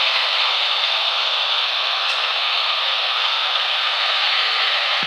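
Long model freight train climbing a model-railway helix behind two model AC6000 locomotives: a steady, even whirring hiss of wheels rolling on track, with one faint low knock near the end.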